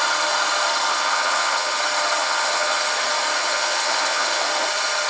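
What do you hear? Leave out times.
Metal lathe running while its cutting tool takes a shallow facing cut across the lubricated face of an aluminum workpiece, a steady cutting noise over the spindle's hum.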